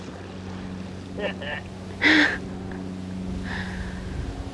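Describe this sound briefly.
A steady low motor hum runs under the scene.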